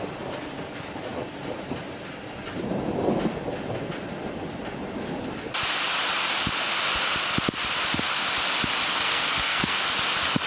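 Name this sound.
thunderstorm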